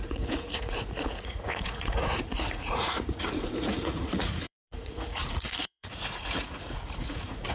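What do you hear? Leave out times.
Close-miked eating: crunching bites and chewing of fried chicken and rice eaten by hand, in irregular bursts.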